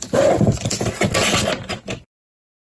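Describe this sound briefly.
Creative Craft Products paper trimmer trimming a tab off a piece of card.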